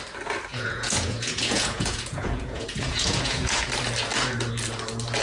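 Wrapping paper rustling and being creased in short, scattered bursts as it is folded around the base of a candle jar.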